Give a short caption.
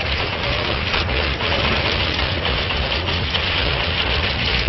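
Steady hiss with scattered small crackles and ticks: the surface noise of a worn 1932 optical film soundtrack, with no dialogue over it.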